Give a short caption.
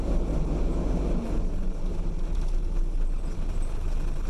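MAN diesel engine of an Optare Solo midibus running on the move, heard inside the cabin from the rear seats.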